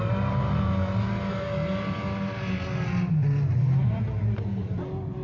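Engines of several banger-racing stock cars running and revving together, their pitches overlapping and rising and falling.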